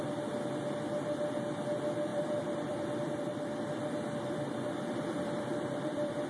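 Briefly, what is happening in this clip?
Steady in-flight cabin noise of an Embraer Phenom 100 twin-turbofan light jet: a constant rush of airflow and engine noise with a steady whine held at one pitch.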